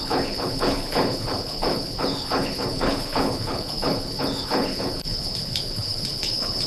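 Crickets chirping in a steady high trill. Over it, a low, buzzy pulsing sound repeats about three times a second and stops suddenly about five and a half seconds in.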